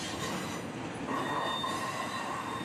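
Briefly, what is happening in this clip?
Double-stack intermodal freight cars rolling past on steel wheels, a steady noise of wheels on rail with thin, high wheel squeals that come and go.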